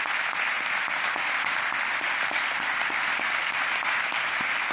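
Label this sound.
applause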